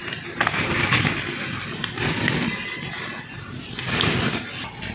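A bird calling three times, each a short, high, rising whistle, about two seconds apart, with soft cutting sounds alongside.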